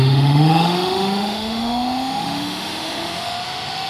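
Volkswagen Passat B5 W8 engine accelerating away, its note rising steadily in pitch and fading as the car pulls away.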